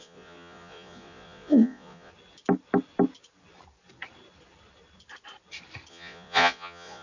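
Scattered sharp clicks of a computer mouse and keyboard as text is selected and deleted: three quick clicks about two and a half seconds in, and a few more near the end.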